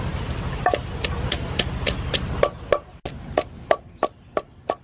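Wooden pestle pounding garlic and chili in a mortar: a steady run of dull knocks, about three a second, starting about a second in.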